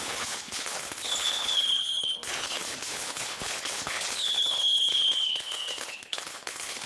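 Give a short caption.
Homemade string of small category 1 firecrackers going off in rapid, continuous crackling pops.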